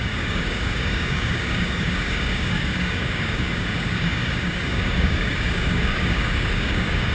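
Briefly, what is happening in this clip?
Heavy surf breaking on a rocky shore, a steady roar of waves.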